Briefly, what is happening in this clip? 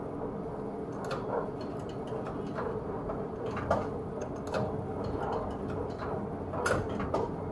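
Euro coins dropped one at a time into a ticket vending machine's coin slot, each giving a sharp metallic click as it drops into the mechanism.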